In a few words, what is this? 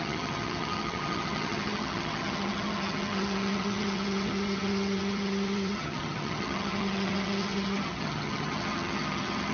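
garbage truck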